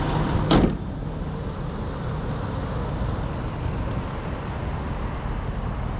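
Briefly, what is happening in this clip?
Ford 6.7L Power Stroke V8 turbo-diesel idling steadily.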